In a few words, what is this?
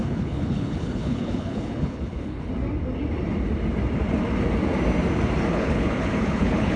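electric train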